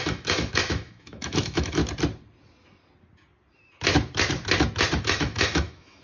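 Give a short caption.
Remington manual typewriter being typed on.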